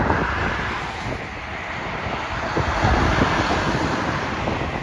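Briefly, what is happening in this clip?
Road traffic noise with a tractor-trailer passing close, its tyres and engine swelling and fading, while wind buffets the microphone.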